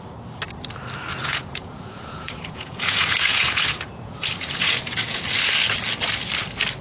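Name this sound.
toy train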